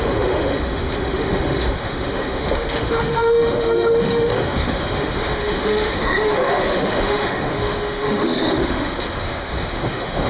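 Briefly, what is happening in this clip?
Passenger coaches rolling slowly over a wooden trestle: steel wheels rumbling and clacking over the rail joints.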